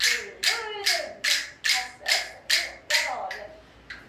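Wooden rhythm sticks struck in a steady beat: about nine sharp clacks, a little over two a second, with a woman's voice between the strikes.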